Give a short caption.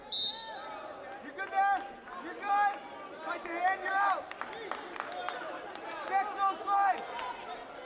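Shouted voices and crowd noise echoing in an indoor arena during a wrestling bout, with scattered short knocks.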